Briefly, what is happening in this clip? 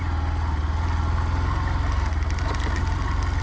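Suzuki motorcycle engine running at low speed while the bike rides over a bumpy dirt track, with a steady low rumble and scattered small knocks and rattles.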